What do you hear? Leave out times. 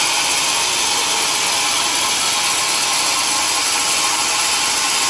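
Vertical band saw cutting lengthwise through a teak log: a steady, continuous noise of the running blade sawing through the wood.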